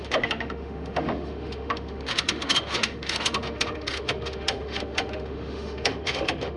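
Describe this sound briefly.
Heavy truck's diesel engine idling steadily, with scattered sharp metal clanks and rattles of hooks and rigging being handled.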